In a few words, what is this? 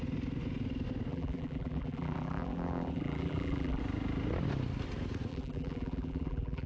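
dirt bike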